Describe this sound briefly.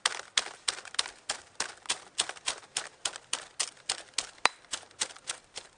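Stone pestle pounding garlic cloves in a stone mortar.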